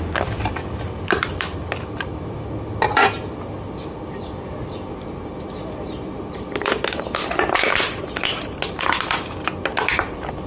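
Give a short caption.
Thin aluminium Singha beer cans squeezed by hand, their walls crinkling and popping in sharp crackly bursts, with short pauses between squeezes.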